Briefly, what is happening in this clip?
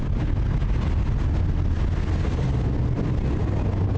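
Double-stack container train's loaded well cars rolling past: a loud, steady rumble of steel wheels on rail, with irregular clatter and rattling from the cars.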